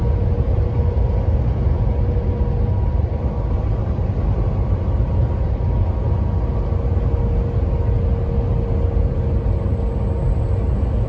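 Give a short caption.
Semi-truck running at highway speed, heard inside the cab: a steady low engine and road rumble with a constant hum.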